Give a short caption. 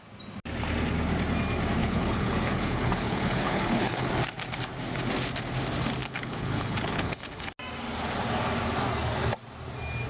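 Steady background noise with a low rumble, like road traffic, and indistinct voices.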